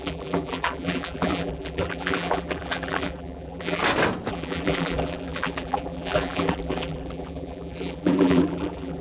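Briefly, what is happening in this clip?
Crinkling and rustling of foil heat-reflector sheets being laid out by hand on a tent floor.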